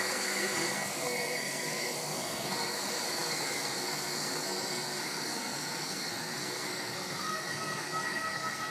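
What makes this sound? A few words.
jet engine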